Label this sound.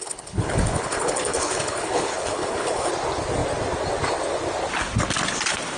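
creek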